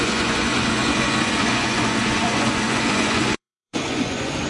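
Electric mixer grinder running steadily, its motor humming as it grinds a wet paste in a steel jar. The sound cuts off abruptly about three and a half seconds in, and a different steady background noise follows.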